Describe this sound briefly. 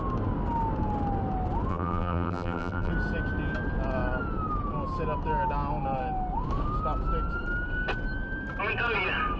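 Police car siren over road noise.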